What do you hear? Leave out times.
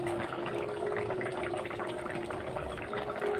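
Spiced curry gravy boiling in an aluminium kadai: a steady patter of small bubbles popping, over a faint steady hum.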